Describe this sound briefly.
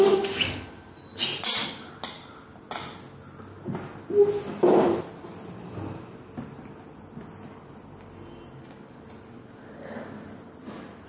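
Puzzle pieces knocking and clicking against a glass table top as they are picked up and set down.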